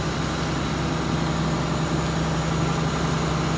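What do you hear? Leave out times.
Excavator with a RaMeC pile-driving head running steadily, its diesel engine and hydraulics giving a constant low hum.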